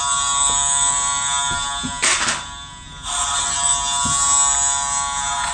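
Boston Bruins ice-hockey goal horn blasting a steady, buzzy tone, broken by a loud click a little over two seconds in, then sounding again about a second later.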